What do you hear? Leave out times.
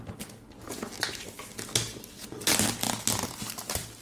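A power supply's retail box and packaging being handled. Scattered taps and knocks come first.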